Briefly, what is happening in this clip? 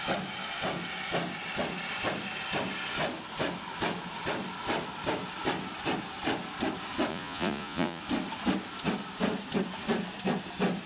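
GWR Manor class two-cylinder 4-6-0 steam locomotive working a train past at close range: a steady rhythm of exhaust beats over a continuous steam hiss, loudest as the engine goes by.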